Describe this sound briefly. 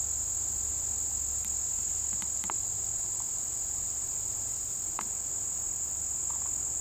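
Steady, unbroken high-pitched chorus of insects.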